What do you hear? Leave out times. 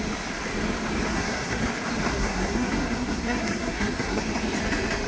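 Freight train's coal hopper cars rolling past at close range: a steady rumble of steel wheels on the rails with clickety-clack over the joints.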